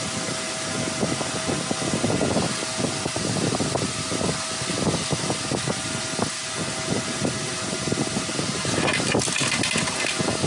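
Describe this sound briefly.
Irregular knocks and rattles of metal parts and tools being handled at a stopped lathe, over a steady machine hum.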